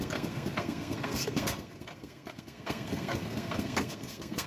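Small hopper-cooled, single-cylinder petrol stationary engine with twin open flywheels running slowly, with sharp clicks. Louder spells of about a second alternate with quieter ones.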